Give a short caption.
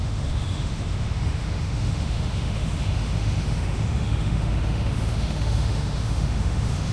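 A steady low engine drone like an aircraft in flight.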